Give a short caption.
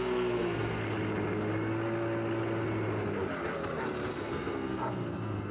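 Snowmobile engine running while riding over snow.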